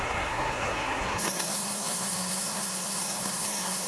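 Steady whirring hiss of the powered-on Ender 5 Pro 3D printer's cooling fans. About one and a half seconds in, the sound changes abruptly and a steady low hum and a faint high whine join it.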